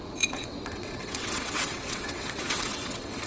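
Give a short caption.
Camp coffee being made by hand.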